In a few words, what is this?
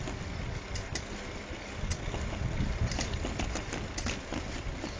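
footsteps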